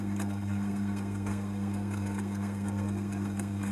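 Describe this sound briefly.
Beko WTG front-loading washing machine tumbling a full load in the heating phase of its Daily 90°C programme, heard from inside the detergent drawer: the drum motor hums steadily under the sloshing of water and wet laundry.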